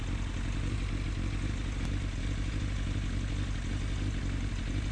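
Yamaha FZS600 Fazer's inline four-cylinder engine idling steadily while the motorcycle stands still.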